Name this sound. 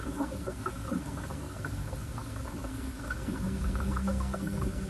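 boat motor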